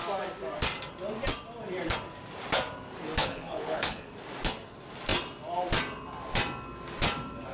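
Water-powered sash sawmill running: a sharp knock with each stroke of the up-and-down saw, evenly about one and a half a second, starting about a second in.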